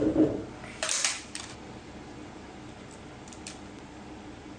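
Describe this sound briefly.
Clear plastic takeaway food box being handled and opened.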